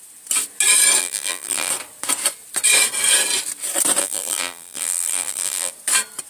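Metal spatula scraping and clinking against a cast iron flat skillet as muffins are lifted and turned. There are three or four short scrapes, with a sharp clink about two and a half seconds in.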